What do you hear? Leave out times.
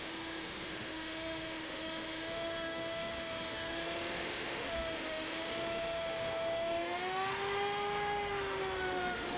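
Worx electric lawn dethatcher running as it is pushed across a short-mown lawn: a steady electric-motor whine with the rasp of the spinning tines, its pitch dipping and recovering slightly as the load changes.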